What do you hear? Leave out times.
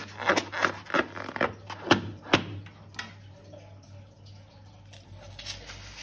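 Long latex balloon rubbing and squeaking under the hands as it is squeezed.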